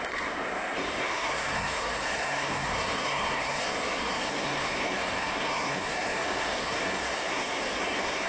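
Handheld electric milk frother running steadily, its small motor whirring as the coil whisk spins in a mug of milky coffee.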